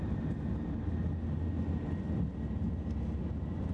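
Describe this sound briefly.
Cabin noise of an Airbus A380 taxiing on its Rolls-Royce Trent 900 engines: a steady low rumble with a thin engine whine that climbs slowly and evenly in pitch throughout.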